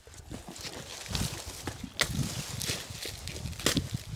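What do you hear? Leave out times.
Machete chopping a banana plant's trunk into short chunks: a series of sharp chops at irregular intervals, with quieter handling noise between them.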